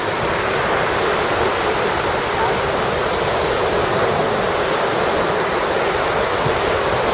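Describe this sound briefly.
Steady rushing noise of waves breaking on a beach, with wind buffeting the microphone.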